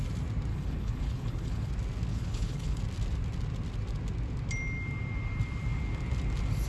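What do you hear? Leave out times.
Steady low rumble of a car's tyres and engine on a wet road, heard from inside the moving car.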